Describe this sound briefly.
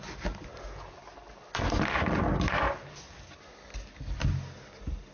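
Kitchen knife working a pumpkin half on a plastic cutting board: irregular knocks of the blade and the pumpkin against the board.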